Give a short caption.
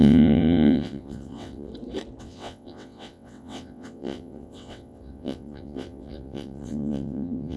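Close-up chewing of a mouthful of corn flakes in milk, with many sharp crunches throughout.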